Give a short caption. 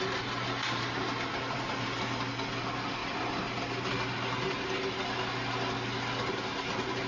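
DCC-controlled N gauge model locomotive and wagon running around the track, a steady motor hum with light wheel noise.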